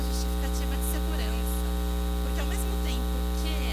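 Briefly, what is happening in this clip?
Loud, steady electrical mains hum: a low buzz with many overtones that holds unchanged throughout and drowns out almost everything beneath it.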